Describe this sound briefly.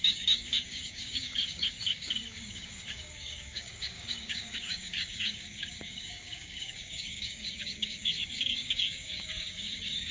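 A dense chorus of insects trilling.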